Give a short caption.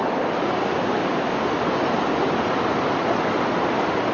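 Steady rushing outdoor noise, an even hiss with no clear source.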